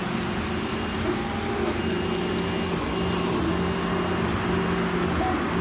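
Steady machine hum with several low tones that shift in pitch now and then.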